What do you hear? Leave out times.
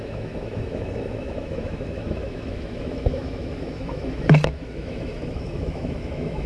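Top-load washing machine tub filling with water, heard from inside a GoPro's waterproof housing: a muffled, steady rush of water with a low hum underneath.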